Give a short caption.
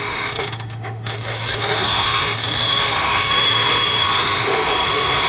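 Bench grinder running with a steady motor hum while a steel garden-tool blade is pressed to the spinning abrasive wheel to sharpen it. The result is a continuous harsh, ringing metal grinding.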